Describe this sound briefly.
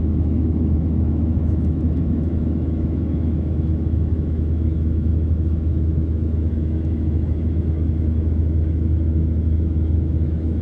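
Steady cabin noise of a Boeing 737-800 climbing out after takeoff: its CFM56-7B turbofan engines and the rush of air past the fuselage, heard as a constant low drone with a few steady tones above it.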